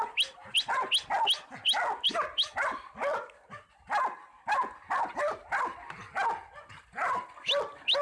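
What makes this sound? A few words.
dog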